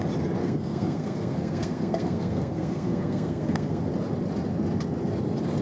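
Airbus A320 cabin noise during the landing rollout: a steady low rumble of the engines and the landing gear rolling on the runway, with a few faint clicks from the wheels going over runway joints.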